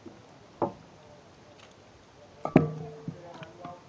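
Metal cookware knocked while being handled: a sharp knock about a second in, then a louder metallic clang that rings briefly, followed by a few lighter clinks.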